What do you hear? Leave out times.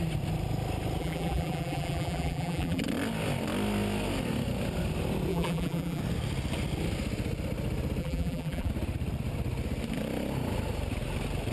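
KTM 450 XC-W dirt bike's single-cylinder four-stroke engine running under load on a trail ride, its pitch rising and falling several times as the throttle is opened and closed.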